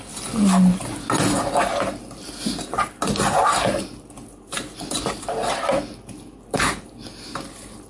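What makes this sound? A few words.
stirring pot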